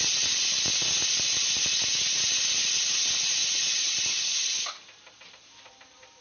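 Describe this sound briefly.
Aluminium stovetop pressure cooker whistling: steam jets out under the lifted weight valve in a loud, steady hiss, a sign that full pressure has been reached.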